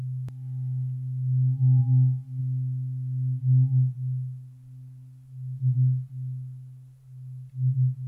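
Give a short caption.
Low-pitched tuning fork ringing with a steady pure hum and a faint higher overtone, its loudness swelling and fading again and again as it moves close to the microphone.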